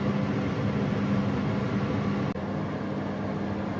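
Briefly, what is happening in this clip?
Mapo tofu sauce sizzling and bubbling in a wok, with scattered crackles over a steady hum.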